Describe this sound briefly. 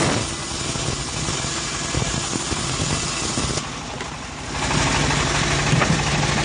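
Homemade engine-driven bandsaw mill running steadily, its band blade sawing teak into rafter stock.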